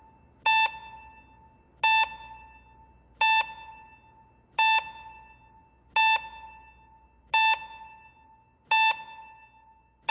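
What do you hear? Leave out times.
Hospital bedside patient monitor sounding its pulse beep.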